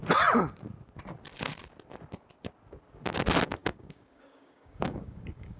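A person coughing and clearing the throat, loudest just after the start and again about three seconds in, with small clicks and knocks in between.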